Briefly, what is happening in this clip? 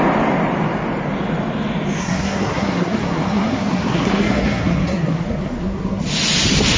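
Metro train noise echoing in an underground station.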